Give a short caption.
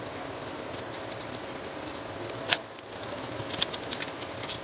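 Small clicks and rattles of a dismantled Epson TM-U220 printer mechanism's metal frame and print head flex cable being handled.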